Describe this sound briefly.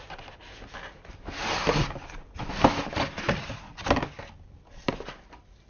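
Packaging and small plastic accessories being handled and unwrapped.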